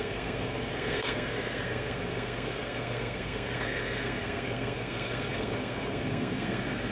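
Cooling fans of a Dell OptiPlex 745 desktop and the spare ATX power supply wired to it running with a steady hum as the computer powers up and boots. A single sharp click about one and a half seconds in.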